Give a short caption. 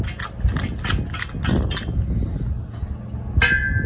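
Quick metal taps and knocks on a steel brickwork corner profile and its clamp.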